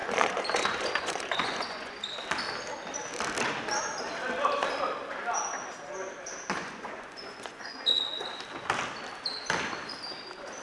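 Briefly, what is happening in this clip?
Basketball game on an indoor hall court: sneakers squeaking in short high chirps on the floor, the ball bouncing and feet thudding.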